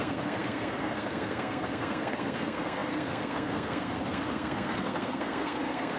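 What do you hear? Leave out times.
Intermodal freight train's cars, loaded with highway trailers, rolling steadily past on steel wheels: a continuous rail noise with a low hum and faint scattered clicks of wheels over the rail.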